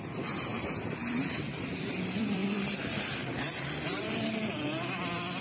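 Dirt bike engine revving hard, its pitch rising and falling.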